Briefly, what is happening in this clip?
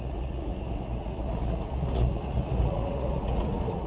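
John Deere 6200 tractor's diesel engine running steadily under way, heard from inside the cab.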